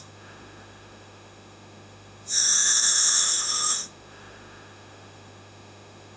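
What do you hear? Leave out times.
Scuba regulator feeding a Dräger full-face mask, air hissing through it with each breath.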